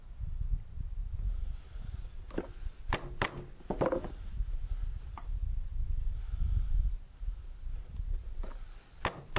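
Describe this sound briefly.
Scattered sharp knocks and taps on a wooden workbench as leather pieces and hand tools are handled and set down, a dozen or so spread out with some in quick pairs. A low rumble and a steady high whine run underneath.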